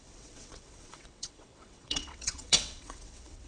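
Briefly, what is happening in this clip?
Close-miked eating of a spoonful of rice cake soup.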